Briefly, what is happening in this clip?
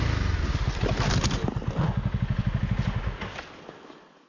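Honda CRF300 Rally's single-cylinder engine pulling the bike up a rocky trail, its revs rising and falling over the rocks, with many short knocks and rattles.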